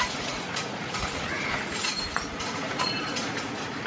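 Iron leg chains on a walking elephant clinking lightly, with scattered short taps over a steady background hiss.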